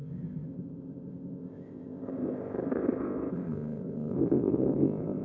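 A motor vehicle engine running steadily and drawing nearer, growing clearly louder about two seconds in.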